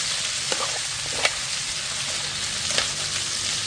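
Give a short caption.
Pieces of shank and ribs sizzling as they cook in a pot, a steady frying hiss with sharp clicks now and then.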